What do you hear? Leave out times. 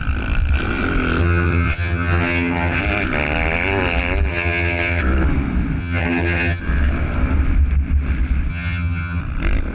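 Motocross bike engine revving hard up and down as the rider races around a dirt track.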